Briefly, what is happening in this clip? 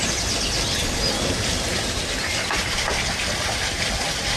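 A cleaver chopping leafy greens on a wooden cutting board.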